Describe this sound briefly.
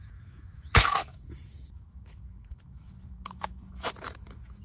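A few sharp clicks and knocks.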